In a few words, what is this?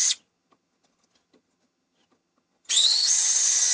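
power tool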